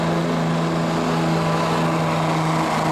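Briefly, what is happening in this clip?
Dodge Ram's Cummins diesel engine under full throttle pulling a weight sled.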